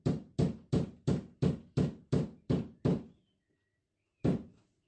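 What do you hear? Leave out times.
Small hammer tapping a thin wooden board into place against a wooden bookcase side.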